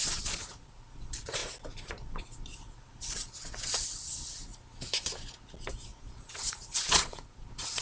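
A sheet of paper rustling and crackling as it is held and moved about, in irregular short brushes and crinkles.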